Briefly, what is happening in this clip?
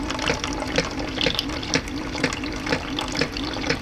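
Keurig 2.0 coffee maker dispensing hot water into a plastic measuring cup.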